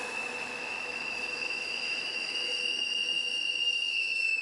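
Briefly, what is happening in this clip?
MBTA commuter rail train of bi-level coaches rolling slowly past, with a high-pitched metallic squeal over the rumble of its wheels.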